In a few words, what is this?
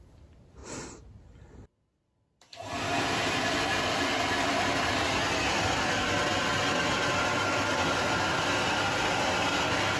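hair dryer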